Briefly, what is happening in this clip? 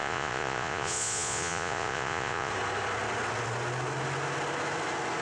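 Class 55 Deltic diesel locomotive's twin Napier Deltic two-stroke engines idling steadily, with a deep hum.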